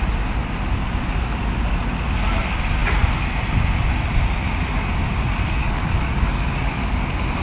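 Steady rumble and hiss of construction-site background noise, with a short thump right at the start.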